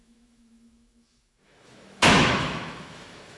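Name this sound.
impact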